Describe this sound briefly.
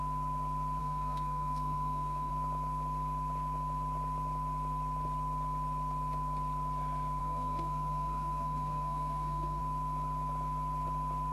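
Steady 1 kHz test tone from the Harrier CBX CB radio's speaker: the signal generator's tone modulation recovered by the receiver during a SINAD sensitivity check. A low hum sits underneath.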